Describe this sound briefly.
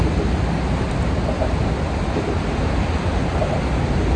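Steady rushing noise, heaviest in the bass, of wind buffeting the microphone over moving water below a dam.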